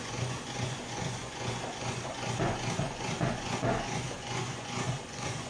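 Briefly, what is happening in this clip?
Hand-cranked pasta machine rolling a sheet of dough.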